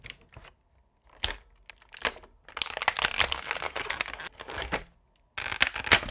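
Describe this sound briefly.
Thin clear plastic bag and packaging crinkling and crackling as hands pull it open and work a toy figure out of it, in irregular bursts with short pauses.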